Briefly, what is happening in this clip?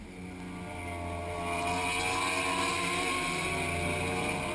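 A pack of racing superbikes at high revs, the sound of several engines growing louder as the bikes approach.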